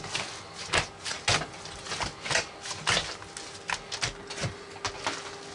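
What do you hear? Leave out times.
Foam bead slime squeezed and worked by hand, giving off irregular crackling and popping clicks.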